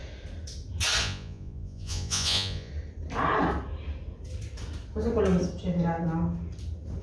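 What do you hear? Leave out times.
Party balloons being handled and set out by hand, with scattered sharp taps and knocks.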